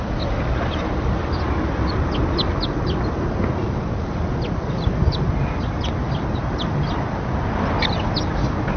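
Small birds chirping faintly: short, high chirps scattered irregularly throughout, over a low, steady outdoor background hum.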